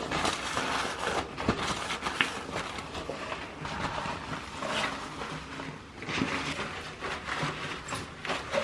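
A cloth rubbing and wiping over a ceramic bathroom sink around the drain plug, in several uneven scrubbing strokes with a few light knocks.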